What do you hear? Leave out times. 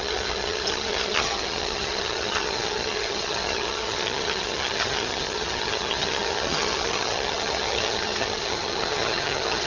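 Honey bees buzzing steadily around an open hive, a constant droning hum.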